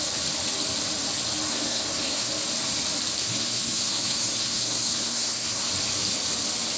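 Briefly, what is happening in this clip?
Garden hose spray nozzle jetting water onto a gas grill's lid, a steady hiss of spray with water splashing and running off the grill.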